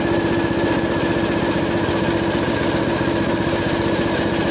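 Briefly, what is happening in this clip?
Small engine of a miniature diesel-outline locomotive idling steadily.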